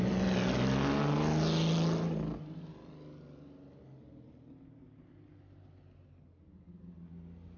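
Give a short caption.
1956 Jaguar D-Type's twin-cam straight-six engine accelerating hard past, its pitch climbing.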